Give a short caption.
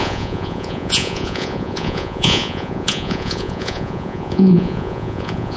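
Hard sugar shells of candied fruit (tanghulu) cracking and crunching between the teeth during chewing: scattered sharp clicks and cracks.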